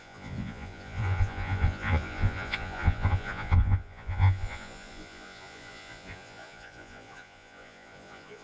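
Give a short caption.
Scuba regulator breathing heard underwater.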